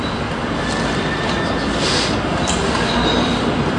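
Steady low rumbling background noise that grows slightly louder, with a brief soft hiss about one and a half seconds in.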